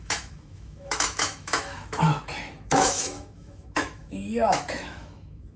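A metal taping knife spreading joint compound on a drywall ceiling patch, giving several sharp clicks and scrapes spaced about a second apart. A short voiced hum comes about four and a half seconds in.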